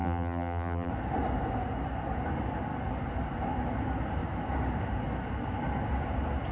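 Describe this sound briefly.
SRT Red Line electric commuter train running along its elevated track, heard from on board: a steady rumble of wheels on rail with a steady high whine over it.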